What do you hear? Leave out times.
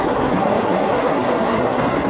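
Freight train's intermodal cars, flatcars loaded with trailers and containers, rolling past. The wheels clatter over the rail joints under a steady rumble.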